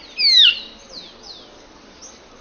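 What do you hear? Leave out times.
Band-tailed manakin giving loud, quick downslurred calls, five in all, two of them close together, over a steady background of fainter chirps and whistles from other forest birds.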